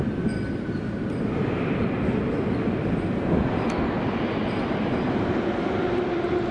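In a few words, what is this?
metro train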